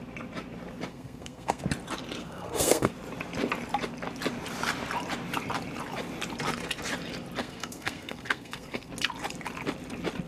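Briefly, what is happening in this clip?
Close-miked eating of crispy fried chicken: irregular crunching bites and chewing of the fried batter crust.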